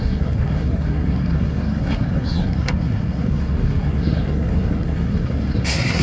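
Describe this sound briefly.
An engine-driven welding machine runs steadily.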